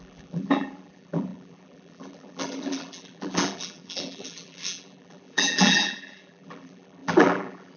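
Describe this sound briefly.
Kitchen tap running into a stainless steel sink while metal pots and pans knock and clink against the steel as a pot is rinsed. Separate clanks come first.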